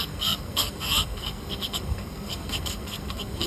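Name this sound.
paper scratching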